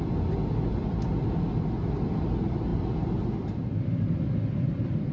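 Steady rumble of an airliner cabin in flight: the Boeing 777-300ER's GE90 engines and airflow heard from inside the cabin. There are a couple of faint clicks, one about a second in and one near the middle.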